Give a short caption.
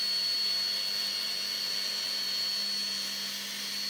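CNC milling machine's spindle running with a steady high whine while an end mill cuts around the outline of a wooden instrument panel, over an even hiss of cutting.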